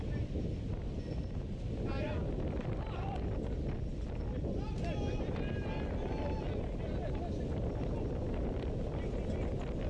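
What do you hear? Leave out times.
Heavy wind buffeting a camera microphone in a steady, loud rumble.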